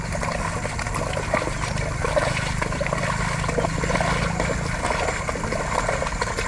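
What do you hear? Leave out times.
Two oxen and a levelling plank dragged behind them sloshing through the mud and standing water of a flooded paddy field, a steady irregular crackle of small splashes. A low hum runs underneath.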